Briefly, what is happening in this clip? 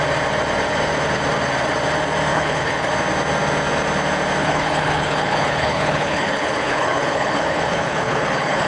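Mazak CNC lathe in its milling cycle: a live-tool ball end mill in a right-angle holder cuts a hex flat into a shaft, with coolant spraying. A steady machine running noise with a constant high-pitched whine.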